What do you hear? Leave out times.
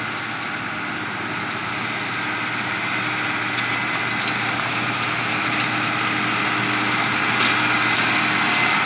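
Massey Ferguson 7618 tractor's six-cylinder diesel engine running under load as it pulls a McHale F5500 round baler through hay, with the baler clattering and clicking.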